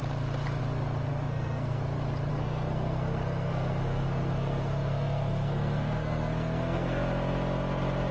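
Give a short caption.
Honda Foreman ATV's single-cylinder four-stroke engine running steadily under way on a dirt road, its note rising and falling gently with the throttle.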